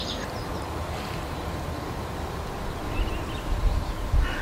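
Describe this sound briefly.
Birds calling in open country.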